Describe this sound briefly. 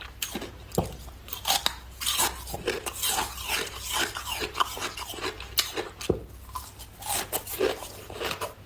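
Close-up crunching and chewing of hard clear ice: teeth snapping through thin ice sheets and grinding the pieces, a fast run of crisp crunches.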